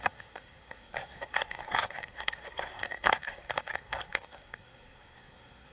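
Irregular sharp clicks and ticks picked up underwater, coming thick and fast from about half a second in until about four and a half seconds in, then thinning out to a few isolated ones.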